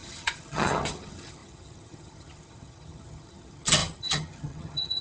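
Green-screen selfie photo kiosk at work: a soft thump about half a second in, two sharp clicks near the middle, then a rapid, even pulsing of about five beats a second over a high steady whine.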